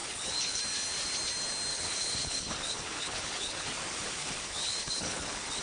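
Angle grinder with a thin cut-off disc cutting through thin galvanized light-steel channel: a loud, steady hissing grind of disc on metal over the motor's high whine, which drops away and climbs back several times as the disc bites into the steel.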